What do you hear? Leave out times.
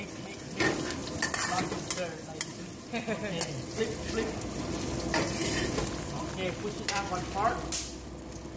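Food frying and sizzling in oil in a steel wok while a spatula stirs and scrapes it, the spatula clacking against the metal pan in sharp, irregular clicks over a steady sizzle.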